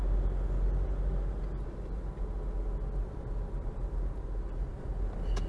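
Car driving along, a steady low rumble of engine and tyres on the road. A short click near the end.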